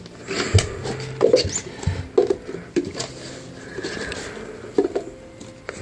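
Plastic cups being handled and set down upside down on carpet while stacking a pyramid: a scattered series of short clacks and taps as cups knock together and land.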